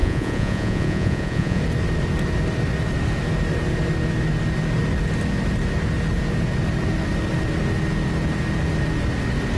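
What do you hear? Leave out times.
Cabin noise inside an Airbus A380-800: a steady, loud rumble of the engines and airflow, with a few steady tones over it.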